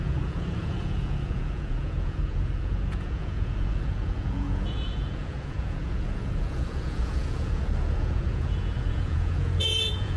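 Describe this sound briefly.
Busy city street traffic: a steady rumble of passing cars.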